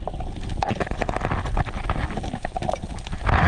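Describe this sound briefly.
Underwater sound picked up by a diving camera.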